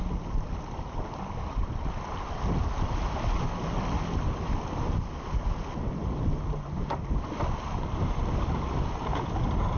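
Wind buffeting the microphone and water rushing and splashing along the hull of a heeled sailboat under sail, in uneven gusts.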